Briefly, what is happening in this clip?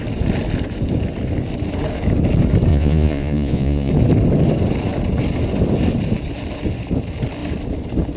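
Mountain bike riding over a rough dirt trail: the tyres rumble over dirt and rocks and the bike rattles continuously, with rumbling wind on the microphone.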